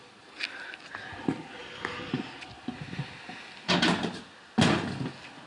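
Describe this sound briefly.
Stunt scooter wheels rolling and clattering on concrete, with four loud sharp slams, the deck and wheels banging down as the rider hops and lands.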